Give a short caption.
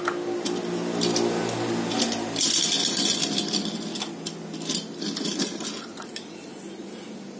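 A die-cast Hot Wheels Datsun 620 pickup handled and rolled on a hard, glossy tabletop: a few sharp light clicks.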